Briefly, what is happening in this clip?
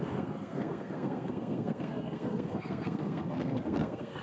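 Open-deck speedboat running at high speed: a loud, steady rush of wind on the microphone, spray and engine, with passengers' voices over it.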